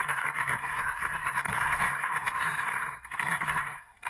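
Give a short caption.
Water splashing and rushing against the nose of a stand-up paddleboard, close to the microphone, as the board is paddled across open water.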